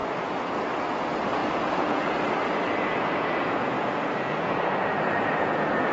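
Jet airliner engines running, a steady rush of noise with a faint high whine that slowly falls in pitch.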